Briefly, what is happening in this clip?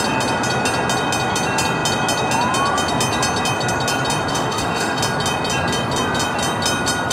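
Steady rumble and hiss of a train.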